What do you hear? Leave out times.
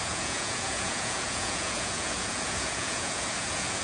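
Man-made rock waterfall pouring steadily onto the rocks below, a continuous rush of falling water.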